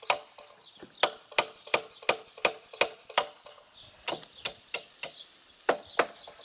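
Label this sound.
hammer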